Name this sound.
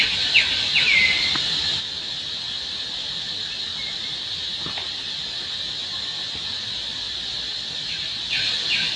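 animal call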